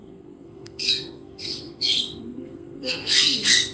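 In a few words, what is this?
parrot chick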